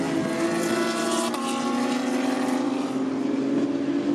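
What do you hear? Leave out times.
GT3 race car engines accelerating hard through the gears.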